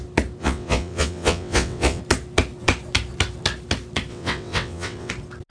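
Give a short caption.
A caique parrot hopping on a hardwood floor.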